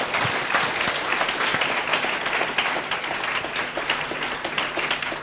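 Congregation applauding: many people clapping together, fading slightly toward the end.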